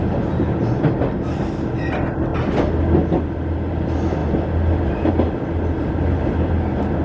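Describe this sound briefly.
A Tadami Line diesel railcar running, heard from on board: a steady engine drone with wheel-on-rail rumble and scattered light clicks from the track.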